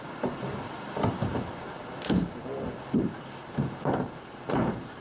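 Plywood door panel knocking against the edges of a teardrop camper's door opening as it is worked into place: a string of irregular wooden thumps, the loudest near the end.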